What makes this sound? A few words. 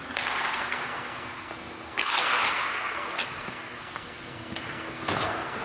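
hockey skates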